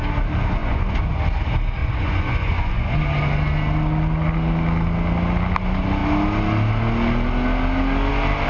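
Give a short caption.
Air-cooled flat-six engine of a 1985 Porsche 911 race car heard from inside the cabin at racing speed. Its note climbs in pitch and drops back again and again as the car accelerates and shifts gears, over steady wind and road noise.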